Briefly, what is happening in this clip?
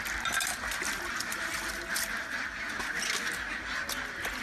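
Steady, continuous animal calling in the background.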